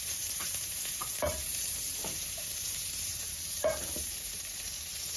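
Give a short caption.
Butter and oil sizzling on a hot tawa as they are brushed across the griddle with a silicone brush, a steady frying hiss.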